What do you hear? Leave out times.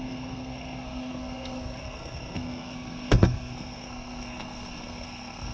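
Night insect chorus: steady high-pitched trilling, one strand pulsing gently, over a low steady hum.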